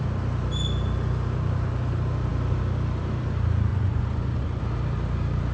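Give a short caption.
Steady low engine hum of a motorbike running at slow, even speed, with no rise or fall in pitch.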